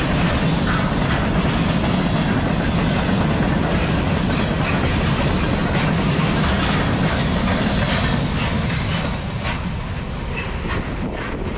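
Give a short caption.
Freight cars of a long CSX freight train rolling slowly past on steel wheels: a steady low rumble with irregular clicks and clacks from the wheels over the rail joints.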